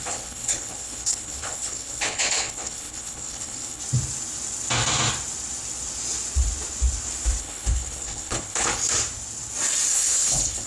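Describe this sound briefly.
Food sizzling steadily in a frying pan, with scattered clinks and knocks of dishes and utensils.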